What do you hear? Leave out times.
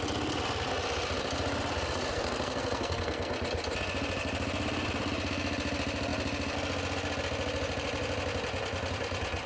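1936 Calthorpe M4 500 cc OHV single-cylinder motorcycle engine, a Special Competition model with high compression and an upswept exhaust, running loud and steady.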